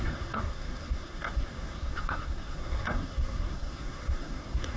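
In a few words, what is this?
footsteps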